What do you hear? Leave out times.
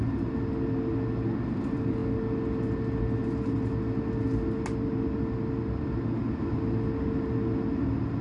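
Cabin noise of an Airbus A220-300 taxiing, heard from a window seat over the wing. Its Pratt & Whitney PW1500G geared turbofans at taxi power make a steady low rumble.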